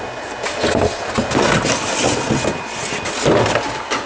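Laser-cut cardboard pieces being popped out of the sheet and handled on the laser bed: scattered light taps and rustles, with one louder knock about three and a half seconds in.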